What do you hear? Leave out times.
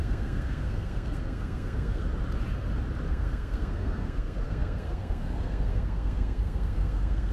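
Steady city street traffic noise from road vehicles, dense and weighted to the low end.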